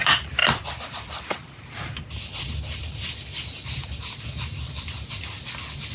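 A foam blending tool knocks twice on an ink pad in the first second as it is loaded with ink. It is then rubbed over cardstock, blending ink in a soft, steady rubbing hiss.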